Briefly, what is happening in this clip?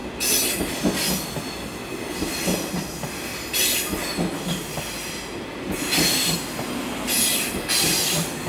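A train passing through a railroad level crossing.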